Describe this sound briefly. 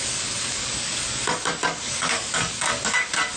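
Minced pork and onion sizzling in a wok while a metal utensil is stirred through it, scraping and clanking against the pan.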